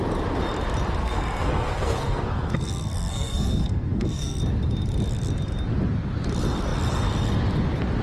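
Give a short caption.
Wind buffeting the microphone over surf washing up the beach: a loud, steady rush.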